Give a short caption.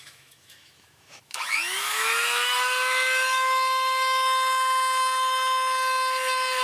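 Handheld high-speed rotary tool grinding down a broken-off bolt stub on a steel motorcycle frame: a high whine whose pitch dips each time the bit bears into the metal.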